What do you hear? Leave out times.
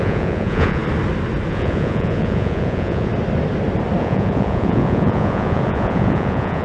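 Ocean waves breaking and washing up a sandy beach, under a steady rumble of wind on the microphone.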